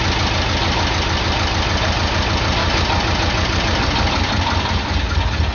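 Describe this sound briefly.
A machine running with a rapid, steady mechanical beat.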